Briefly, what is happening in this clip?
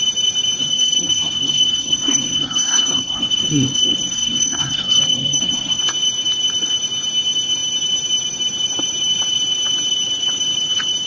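Soft mouth and eating sounds, with faint scattered clicks, as food is eaten by hand. Behind them runs a steady, high-pitched whine of several tones, the loudest thing throughout.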